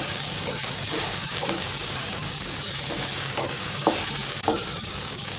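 Idli pieces and onions sizzling in oil in a frying pan as they are stirred with a wooden spatula, a steady frying hiss with a few light scrapes and knocks of the spatula against the pan.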